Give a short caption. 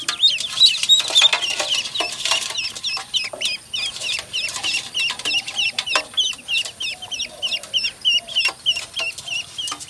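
A brood of domestic ducklings peeping: a dense stream of short, high, rapid peeps from many chicks at once.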